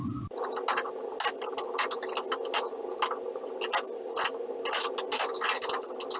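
Utility knife blade cutting and scraping insulation off electrical wire, heard as irregular sharp clicks and ticks over a faint steady hum. The clicks start about half a second in.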